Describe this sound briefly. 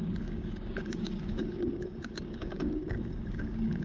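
Mountain bike rolling along a dirt singletrack, heard from a handlebar-mounted camera: a steady rolling noise from the knobby tyres, with frequent clicks and rattles as the bike jolts over bumps.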